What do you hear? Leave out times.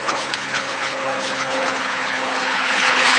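Honeybees humming steadily in an opened hive while a bellows smoker is worked over the frames to drive them down.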